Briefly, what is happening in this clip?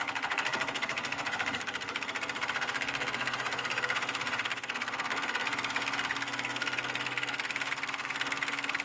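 Little Bing toy steam engine running on live steam. It gives a few separate puffs.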